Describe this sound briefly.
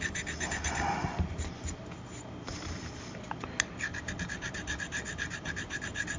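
Small hand file scraping back and forth across the bite area of a saxophone mouthpiece, wearing down the new bite-plate material in fast, repeated strokes.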